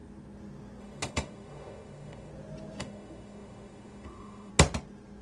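A few sharp knocks and clicks over a low steady hum: two close together about a second in, one near the middle, and the loudest, a quick double knock, near the end.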